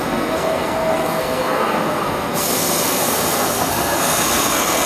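New York City subway train in a station: a steady rumble with thin squealing tones, and a sudden hiss that comes in about two and a half seconds in and holds.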